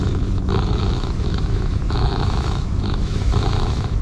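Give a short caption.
Close-up purring of orange tabby cats being stroked by hand, a steady purr that runs on throughout: the cats are content under the petting.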